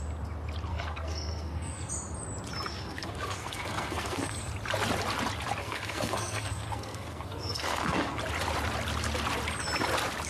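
Pool water splashing and sloshing as a swimmer enters and swims, with a louder splash about seven and a half seconds in. Birds give short falling chirps throughout.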